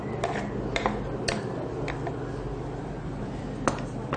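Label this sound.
utensils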